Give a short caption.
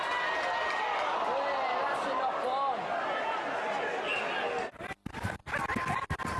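Crowd chatter: many voices talking and calling over one another, no words clear.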